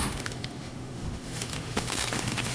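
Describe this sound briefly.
Dollar coins clinking in a hand and dropping into a vending machine's coin slot, a scattered series of sharp metallic clicks and clatters. Under them runs the machine's steady low hum.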